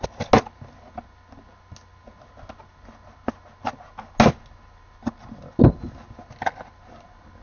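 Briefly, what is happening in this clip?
A cardboard shipping box being slit open with a large knife and its flaps pulled open: scattered knocks, scrapes and rustles of cardboard.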